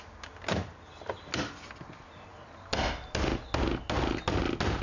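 A fist knocking a BMW E90 door trim piece into place, snapping its clips into the door panel. A few light clicks and knocks come first, then from about two and a half seconds in about seven sharp blows in quick succession, roughly two to three a second.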